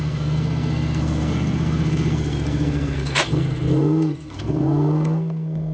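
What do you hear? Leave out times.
Engines of lifted 4x4s running at crawling speed up a dirt trail, a steady low engine note.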